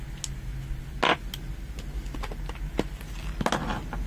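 Handling noise on a desk: a sharp knock about a second in, then a lighter tap and a short cluster of clicks and rustling near the end, as a AA battery just measured with the multimeter probes is set down on the mat.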